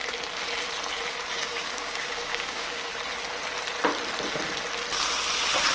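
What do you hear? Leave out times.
Spicy chicken, rice cakes and cabbage sizzling in a cast-iron pan, with light scrapes and knocks from a wooden spatula stirring them.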